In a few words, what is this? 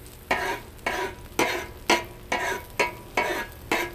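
griddle cooking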